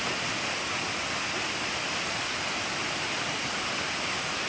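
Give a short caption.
Steady, unbroken rush of a large waterfall on the Genesee River, the noise of falling water heard close to the falls.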